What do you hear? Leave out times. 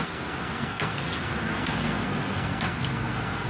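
Machete chopping and shaving the husk off a green coconut against a wooden board.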